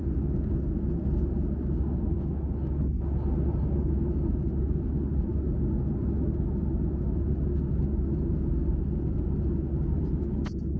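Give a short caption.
Steady cabin drone of a Boeing 737-800 in flight, its CFM56 jet engines and the airflow heard as a low, even rumble from a window seat.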